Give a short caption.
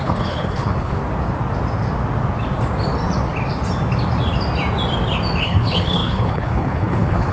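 Birds chirping and singing.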